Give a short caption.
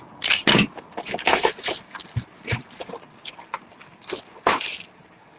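Hands opening sealed trading-card boxes and their packaging: irregular crinkling, tearing and cardboard clicks.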